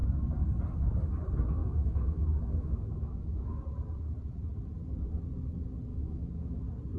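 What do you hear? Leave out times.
Traction service elevator car travelling, with a steady low rumble.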